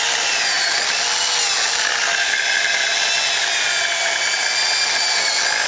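Sun Joe 10-inch electric chainsaw's 8-amp motor running under load as its chain cuts through a log, a steady whine that wavers and dips in pitch as the chain bites into the wood.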